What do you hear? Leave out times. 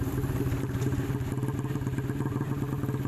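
Motorcycle engine running steadily while riding along a road, heard from on the bike.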